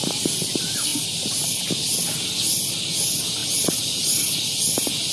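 Steady high-pitched insect drone pulsing about twice a second, with faint scattered clicks and knocks beneath it.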